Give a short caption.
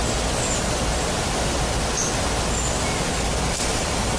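Outdoor ambience.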